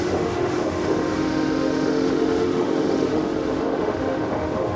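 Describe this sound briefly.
Yamaha 9.9 hp four-stroke outboard running steadily under way, its two-cylinder engine note holding an even pitch.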